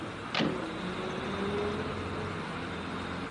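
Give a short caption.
A car engine picking up speed, its pitch rising.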